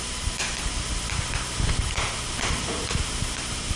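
Chalk writing on a chalkboard: a string of faint, sharp, irregular ticks as the chalk strikes and drags across the board.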